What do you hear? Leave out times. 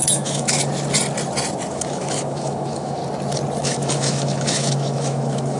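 Dog collar tags jingling in scattered light clicks as the dogs move about.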